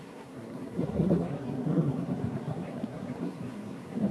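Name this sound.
thunder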